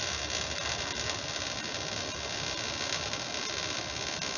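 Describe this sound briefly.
Wire-feed welding arc on mild steel plate, a steady hiss that runs on without a break as a bead is laid.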